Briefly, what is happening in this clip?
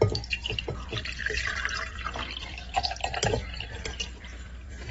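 Blended celery juice poured from a bowl through a fine mesh strainer into a glass jar, trickling and dripping.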